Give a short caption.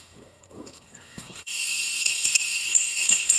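Chunks of aluminium slag clinking and rattling as they are dropped and shuffled into a small metal crucible.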